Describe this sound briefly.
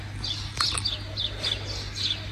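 Small birds chirping in quick, short, high calls all through, over a faint steady low hum.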